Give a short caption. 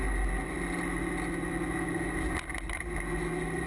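Cabin sound of a C5 Corvette Z06's LS6 V8 under hard track driving, its revs rising and falling through the gears. Over it runs a steady high whine that the owner puts down to the noisy transmission and differential coolers.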